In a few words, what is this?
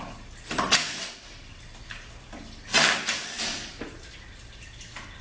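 drill-driver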